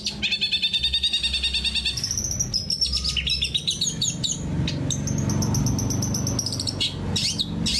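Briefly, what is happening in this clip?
Long-tailed shrike (cendet) singing in long runs of fast, high, repeated chattering notes, with imitations of Eurasian tree sparrow (burung gereja) chirps worked in, and a few short pauses between runs.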